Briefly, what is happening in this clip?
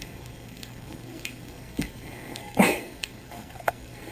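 St. Bernard puppies play-fighting, mouthing and nipping at each other.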